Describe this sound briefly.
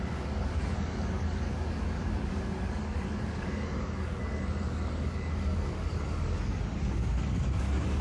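Street traffic: a steady rumble of passing cars.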